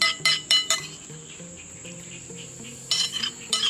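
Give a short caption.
Insects chirring in one steady high-pitched tone, likely crickets.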